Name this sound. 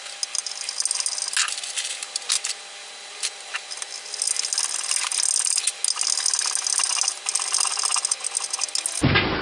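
drill press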